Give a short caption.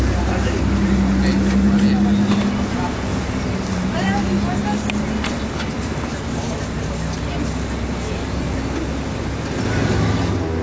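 Street traffic: a car engine running close by.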